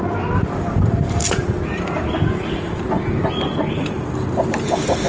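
Green shade netting over a pigeon enclosure being handled, with a few soft knocks and rustles about half a second in. Near the end comes a quick run of about seven short clucks from a chicken.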